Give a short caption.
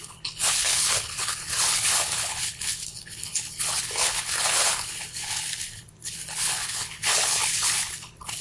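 A person eating close to the microphone.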